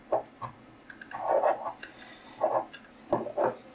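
Scattered light clicks and knocks of metal tools being handled at a fly-tying vise, about six of them spread over a few seconds, with a short rubbing clatter about one and a half seconds in.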